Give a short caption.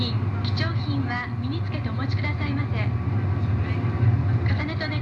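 Interior running noise of a 200 series Tohoku Shinkansen car at speed: a steady, loud low rumble, with indistinct speech over it.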